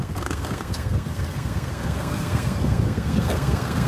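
Wind buffeting the microphone during a ride on an open vehicle, over a low rumble of the ride, growing slightly louder.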